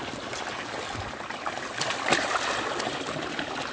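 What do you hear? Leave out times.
Water gushing steadily from a pipe into a stone tank, splashing as raw goat meat is rinsed under the flow.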